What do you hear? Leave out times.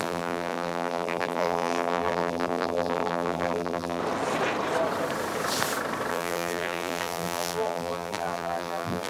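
Indistinct chatter of several people talking over a steady outdoor background noise, with a few short knocks and clicks.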